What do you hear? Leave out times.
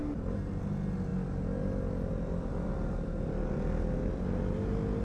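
Motorcycle engine running while riding, with wind rushing over the microphone.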